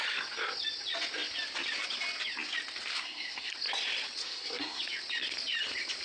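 Birds chirping in many short, quick calls scattered throughout, with a brief rustle right at the start.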